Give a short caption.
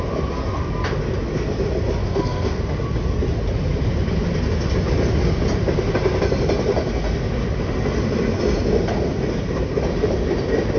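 Freight cars of a long train rolling past close by: a steady, loud rumble of steel wheels running on the rails.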